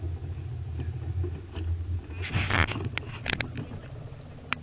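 Small boat's motor running at low speed, a steady low rumble, with a short hiss about two and a half seconds in and a few sharp clicks after it.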